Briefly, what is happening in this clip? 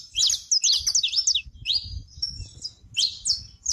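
Flock of saffron finches chirping, many short high notes overlapping without a break.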